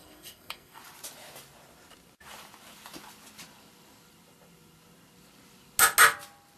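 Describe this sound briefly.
Scattered clicks and light knocks of a clear plastic centre-finding square handled against a square walnut blank.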